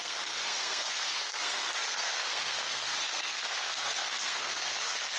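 Steady rain falling on a roof and foliage, with scattered individual drops ticking close by and one sharper drop hit about a second in.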